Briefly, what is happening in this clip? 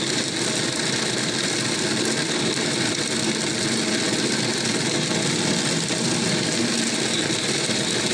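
Arzum Prokit 444 food processor's motor running steadily, its blade chopping bread and greens fed down the feed tube.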